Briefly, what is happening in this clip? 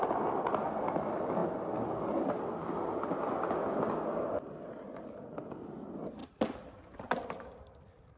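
Skateboard wheels rolling over rough concrete, a continuous rumbling roll.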